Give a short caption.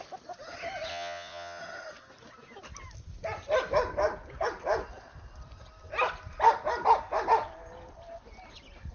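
A flock of chickens clucking, with a rooster crowing.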